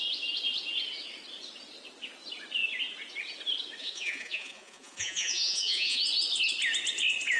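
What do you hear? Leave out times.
Several birds singing and chirping in quick, overlapping phrases, with quieter spells between bursts.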